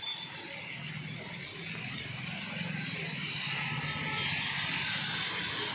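Street traffic on a rain-wet road: a vehicle engine hums through the middle, over a steady hiss of tyres on water and falling rain that grows stronger about halfway through.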